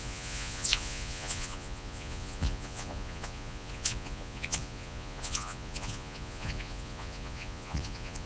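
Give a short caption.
A person chewing a mouthful of pot roast and vegetables with the mouth closed: soft wet clicks and smacks at an irregular pace.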